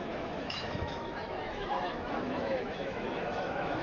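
Spectators chattering around the ground, with a single sharp clink that rings briefly less than a second in.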